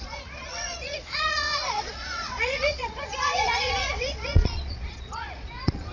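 Several children's high-pitched voices calling out and chattering, loudest through the middle. Near the end there is a single dull low thump.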